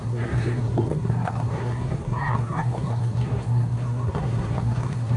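A newborn Boxer puppy squeaking in short, high, thin calls, two rising-and-falling squeaks a little over one and a half seconds in, while the mother licks it with soft wet ticks. A steady low hum runs underneath.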